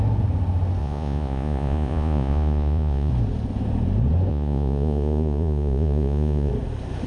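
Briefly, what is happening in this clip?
Boat engine running steadily with a low drone.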